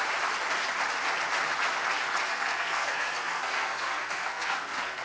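Audience applauding steadily, many hands clapping at once, easing slightly near the end.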